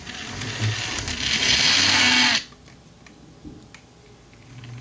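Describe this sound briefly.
Model train locomotive's small electric motor whirring as it runs on the track, in three spells.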